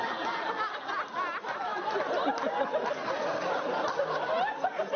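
A room full of people laughing together, many voices overlapping, with some talk mixed in.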